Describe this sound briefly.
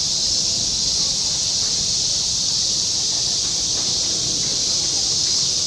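A loud, unbroken chorus of cicadas droning in the trees, a steady high hiss that does not rise or fall. A low murmur of people's voices sits underneath.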